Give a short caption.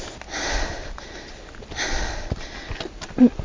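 A hiker breathing hard on an uphill mountain trail.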